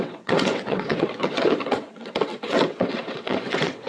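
Irregular clicks, taps and crinkles of toy packaging being handled as a vinyl creeper figure is taken out of its box.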